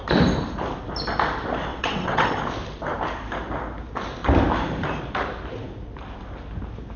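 Scattered sharp clicks of a table tennis ball being struck and bouncing, at uneven intervals, dying away about six seconds in.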